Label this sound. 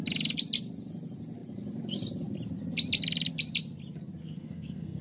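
songbird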